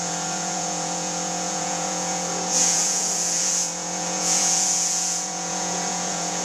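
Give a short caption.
Air compressor running with a steady hum.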